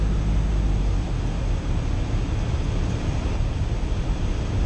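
Steady drone of a Cessna 172 Skyhawk's piston engine and propeller in flight, heard inside the cabin.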